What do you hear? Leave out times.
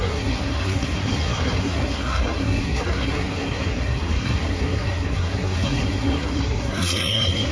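Double-stack container cars of a freight train rolling past: a steady, heavy rumble of steel wheels on rail, with short squeals and knocks now and then.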